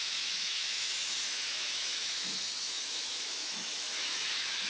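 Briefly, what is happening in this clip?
NZR KA class 4-8-4 steam locomotive (KA 945) hissing loudly and steadily with steam blowing from its cylinders.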